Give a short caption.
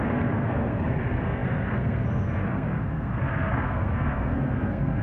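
Boeing 787 twin-engine jet airliner on its takeoff roll, engines spooled up to takeoff thrust.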